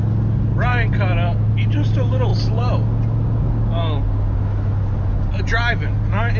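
1967 Chevrolet Caprice under way, heard from inside the cabin: a steady low drone of engine and road noise.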